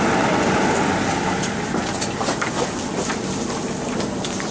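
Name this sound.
humidifier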